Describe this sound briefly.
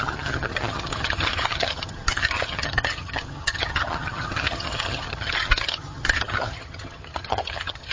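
Snail shells clattering and knocking against each other and the stainless steel pot as a ladle stirs them through thick curry.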